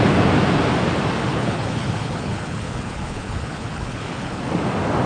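Steady rushing noise with no tone or rhythm. It grows quieter toward the middle and swells back up near the end.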